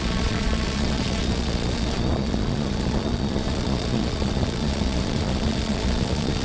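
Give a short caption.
3DR Solo quadcopter's electric motors and propellers in flight, heard from the camera on the drone itself. A loud, steady hum holding one pitch sits over a rough rushing noise.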